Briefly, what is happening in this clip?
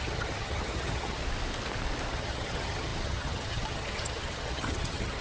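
Steady rain falling on a river's surface and the plants along the bank.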